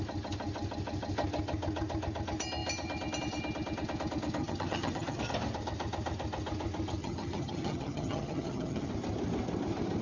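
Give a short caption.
Small Jung narrow-gauge diesel locomotive's engine running with an even chugging pulse.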